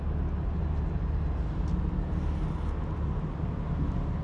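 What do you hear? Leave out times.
Steady low outdoor rumble with a faint steady hum above it.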